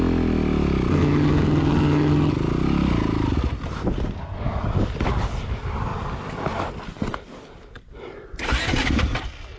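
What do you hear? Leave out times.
Dirt bike engine running close by, its pitch rising and falling with the throttle as the bike works over rough trail.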